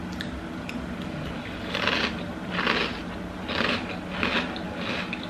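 Close-up crunching of Cinnamon Toast Crunch Churros cereal in milk being chewed, a crisp crunch about every two-thirds of a second from about one and a half seconds in. The pieces are a bit more crunchy than the regular cereal.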